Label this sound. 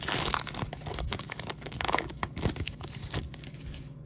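card pack wrapper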